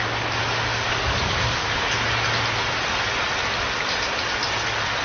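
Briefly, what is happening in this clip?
Steady rain falling.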